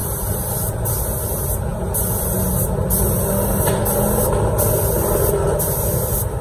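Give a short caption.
Anest Iwata gravity-feed spray gun being triggered, hissing as it blows a fine mist from its nozzle. The hiss breaks off briefly several times as the trigger is let go and pulled again, over a steady low rumble.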